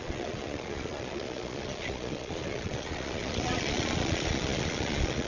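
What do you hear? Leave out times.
Ocean surf washing steadily, with wind buffeting the microphone.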